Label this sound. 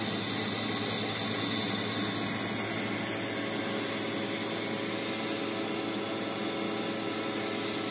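juicer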